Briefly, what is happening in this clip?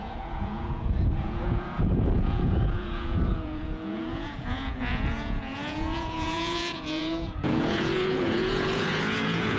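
Drift cars sliding through a corner.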